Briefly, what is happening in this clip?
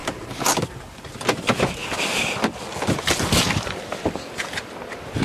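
A BMW car being parked, heard from inside the cabin: a steady running noise with a string of sharp clicks and knocks scattered throughout.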